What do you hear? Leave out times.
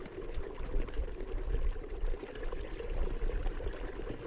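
Rainwater running and trickling over the stones of a waterlogged hill path, over the low rumble of wind on the microphone.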